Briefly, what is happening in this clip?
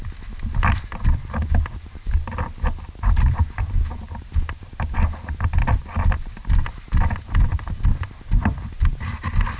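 Bike riding over dirt jumps, heard from a helmet camera: irregular thuds and rattles as it lands and rolls over bumps, with wind buffeting the microphone.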